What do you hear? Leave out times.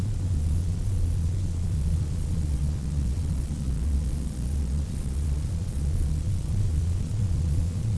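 Steady low hum made of several stacked low tones, with no other sound standing out.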